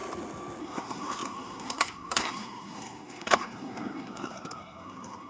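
Skateboard wheels rolling over rough asphalt, with a few sharp clacks of the board, the loudest about a second apart in the middle, as the skater hits the curb. Through the second half a steady thin tone slowly falls in pitch.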